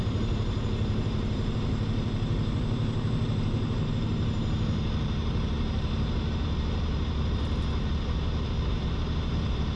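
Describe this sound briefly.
Semi truck's diesel engine running steadily at highway cruising speed, with constant road and wind noise.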